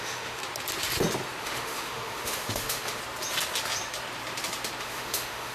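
Handling noise: a scatter of light clicks and knocks, with two sharper knocks, one about a second in and one about two and a half seconds in.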